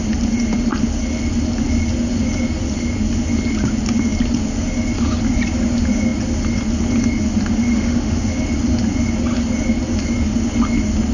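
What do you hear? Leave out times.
A steady low rumble with scattered faint ticks.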